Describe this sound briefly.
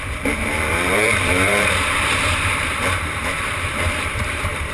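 Wind rumbling on the microphone over the rush of water from a boat moving on the sea.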